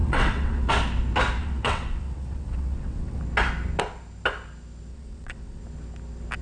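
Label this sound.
footsteps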